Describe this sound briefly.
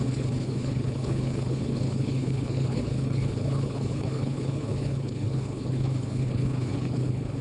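Honda Rancher 420 ATV's single-cylinder engine running at a steady trail-riding pace, heard from the rider's seat as an even low hum with no change in throttle.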